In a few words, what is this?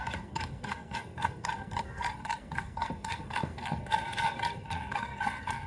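ratchet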